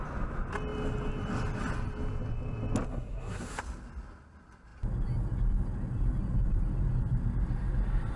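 Road and engine noise of a moving car, heard from inside through a dashcam. About half a second in, a steady high tone sounds for about two seconds, and a couple of sharp clicks follow. After a cut, a heavier low rumble of road noise takes over.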